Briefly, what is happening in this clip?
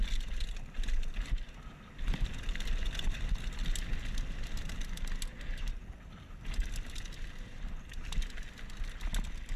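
Mountain bike riding fast down a dirt and gravel trail: tyre rumble and gravel noise with frequent rattles and knocks over bumps, and wind buffeting the microphone, the loudness surging and dropping with the terrain.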